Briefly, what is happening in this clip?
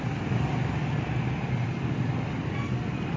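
Street traffic noise.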